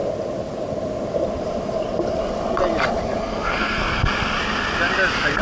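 Mountain stream water heard through an action camera held underwater: a muffled, steady rush with a couple of knocks. About three and a half seconds in, the sound opens up and turns brighter as the camera comes up to the waterline beside a small cascade.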